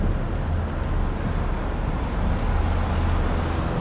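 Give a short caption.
City street traffic noise, with a vehicle engine running at a low, steady hum that fades in and out over the general hiss of the street.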